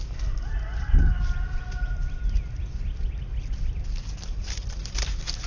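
A rooster crowing once, a drawn-out call lasting about two seconds that starts about half a second in, over a low wind rumble on the microphone, with a sharp thump a little over a second in. Near the end, twigs crackle and dry leaves rustle as a dog walks through the brush.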